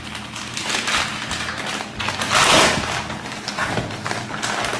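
Brown kraft-paper mailer being torn open and crinkled by hand, with the loudest tearing about halfway through.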